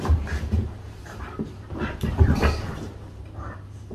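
Two dogs play-fighting on a sofa: irregular soft thumps and scuffling of bodies and paws on the cushions, with a few faint dog sounds.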